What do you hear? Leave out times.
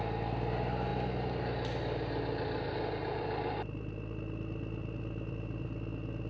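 Huina 1583 RC wheel loader working: its motor sound rises and falls in pitch several times, over a thin high whine.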